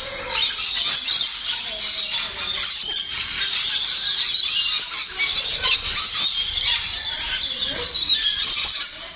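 A flock of rainbow lorikeets screeching and chattering without a break, many high-pitched calls overlapping.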